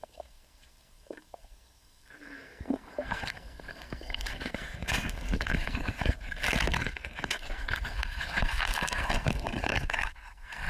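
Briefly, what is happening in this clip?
GoPro Hero 4 Silver in its waterproof housing, heard underwater as it is dragged and tumbled over the sandy creek bed by a tangled fishing line: a dense jumble of crackles, scrapes and knocks.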